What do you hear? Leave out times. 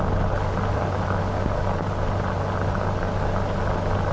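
Steady hiss and crackle of an old optical film soundtrack over a low hum.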